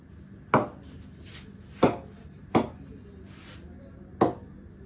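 Red leather cricket ball bounced on the face of an SS willow cricket bat in a ping test: about five sharp wooden knocks at uneven intervals, each ringing briefly.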